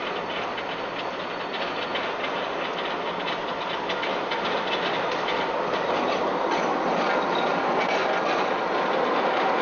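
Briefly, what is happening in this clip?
Tram passing close by on grass-laid track: the rumble of wheels on rail grows.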